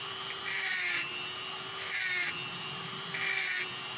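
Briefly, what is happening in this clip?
Handheld rotary tool with a small grinding stone running with a steady whine. Its pitch sags each time the stone bites into a steel ring gear tooth of a Ford 7.5-inch differential.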